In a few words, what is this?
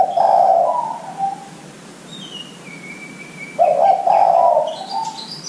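dove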